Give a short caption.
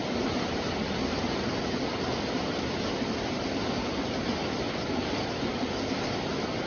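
Steady rushing of a mountain stream.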